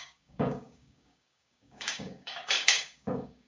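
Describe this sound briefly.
Husqvarna chainsaw chain pulled by hand around the guide bar, its links rattling and scraping in a series of short, irregular strokes.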